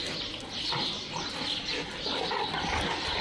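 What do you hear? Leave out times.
Dogs barking on and off in many short, irregular barks.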